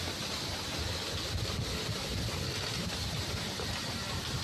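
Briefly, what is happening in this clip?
Strong wind on the microphone.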